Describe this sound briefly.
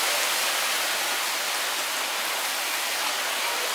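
Heavy thunderstorm rain pouring down in a steady hiss.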